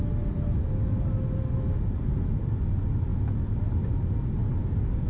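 Steady low rumble of a Boeing 787-10's engines and rushing air, heard inside the cabin on final approach low over the airport, with a faint thin whine over it.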